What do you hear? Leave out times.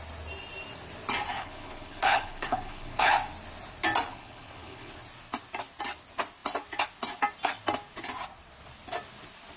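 Perforated metal spatula scraping and knocking against a non-stick kadai while stirring a frying egg mixture, over a steady sizzle.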